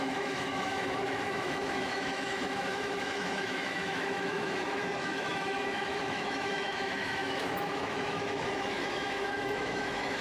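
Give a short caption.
Container wagons of a long intermodal freight train rolling past at speed: a steady, loud wheel-on-rail rumble and clatter, with several high steady tones sounding over it.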